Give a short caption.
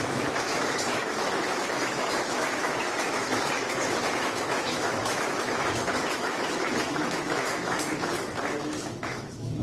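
Long, steady applause from a large standing audience in a hall, a standing ovation after a speech.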